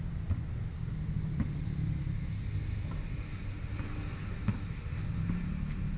紫陽里, Neihu District - small park
In the corner of the small park, Playing basketball voice, Chat between elderly
Binaural recordings
Taipei City, Taiwan, 15 March 2014